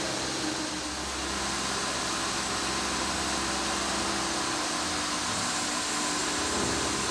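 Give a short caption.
Intermac Master 45 Plus five-axis CNC stone work centre milling a stone block with a water-cooled tool. The spindle and cutting noise is steady, with a hiss of water spray, and the low hum under it shifts a few times.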